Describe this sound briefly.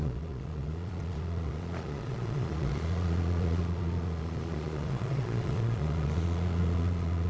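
Steady low hum of the Twilight Express Mizukaze's 87-series hybrid diesel train at a standstill: its underfloor diesel generator sets and equipment are idling. The deepest tones of the hum fade and return every so often.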